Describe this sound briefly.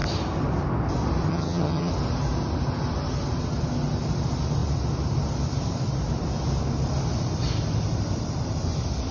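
Paint spray gun hissing steadily as it sprays a coat onto steel beams.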